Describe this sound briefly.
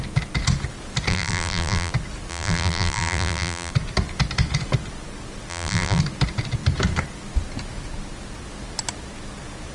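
Typing on a computer keyboard.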